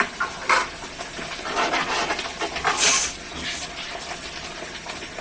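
Wet masala paste sizzling in a kadai while a metal ladle slowly stirs it, scraping and clicking against the pan, with a brief sharper hiss about two and a half seconds in.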